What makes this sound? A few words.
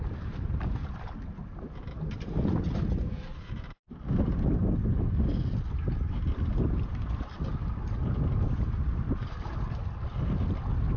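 wind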